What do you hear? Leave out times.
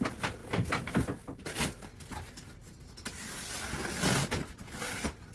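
Large cardboard shipping box being handled on a table top: cardboard scraping and rustling with scattered knocks and thumps.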